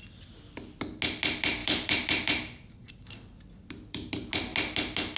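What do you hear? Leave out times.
Rapid light taps of a small hammer on a thin brass plate lying on a steel block, in two quick runs of strikes. Later come two single sharp knocks and stretches of quieter rhythmic rubbing on the brass.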